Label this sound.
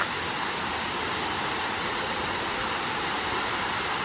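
waterfall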